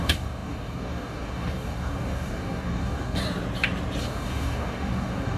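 Steady low background hum, with a few faint taps of a kitchen knife meeting a plastic cutting board as venison backstrap is sliced: one just after the start and a few more about three and a half seconds in.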